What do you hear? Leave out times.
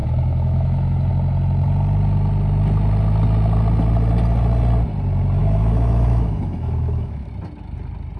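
JCB 3DX backhoe loader's diesel engine working at high revs as the machine drives and scrapes with its front bucket.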